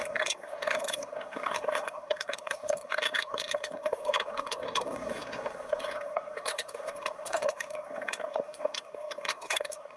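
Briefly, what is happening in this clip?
Kitchen knife tapping and scraping against a plastic cutting board while slicing pork shoulder into strips: many faint, sharp ticks at irregular intervals.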